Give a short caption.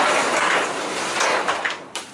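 Hand tools working on a car engine.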